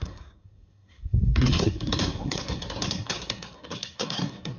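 Golf irons being handled and sorted: a thud about a second in, then a quick run of light clicks and taps as the steel clubheads and shafts knock together.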